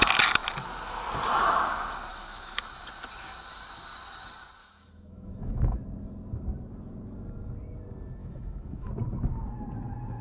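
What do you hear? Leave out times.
Dashcam sound of cars on the road.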